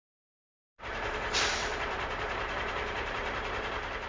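Silence for about a second, then a loud, steady, machine-like noise with a deep low end and a brief sharp hiss soon after it starts. It runs on unchanged.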